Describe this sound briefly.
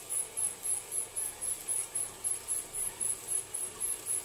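Paging machine with a press feeding plastic bags one by one.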